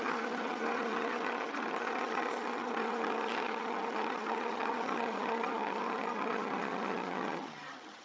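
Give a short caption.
Electric motor of a child's ride-on toy car running with a steady hum.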